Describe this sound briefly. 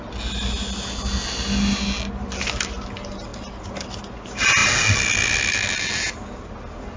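Adhesive strip being pulled out from under a laptop display panel. Spells of dry, hissing scraping come as it stretches and peels free.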